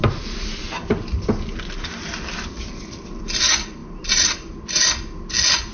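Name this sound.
knife cutting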